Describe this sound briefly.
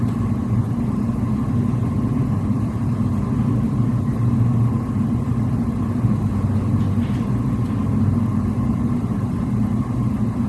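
Steady low rumble of a ship's machinery and ventilation heard inside the wheelhouse while underway, with a faint steady higher hum above it.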